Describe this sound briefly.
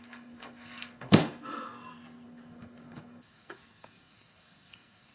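Lid of a hard-shell guitar case slamming shut.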